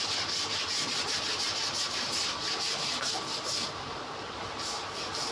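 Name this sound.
scrub brush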